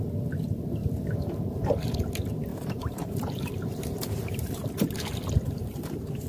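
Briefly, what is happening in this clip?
Small boat's motor running steadily at low speed.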